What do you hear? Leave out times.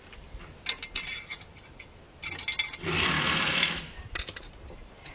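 Brake pad being worked back into the spring clips of a front caliper bracket: light metal clicks and taps.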